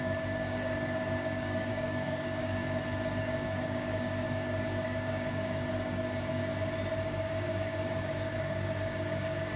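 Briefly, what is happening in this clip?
Vacuum pump running steadily, a constant hum with a high whine, drawing vacuum to pull resin through a carbon-fibre layup in a VARTM mould.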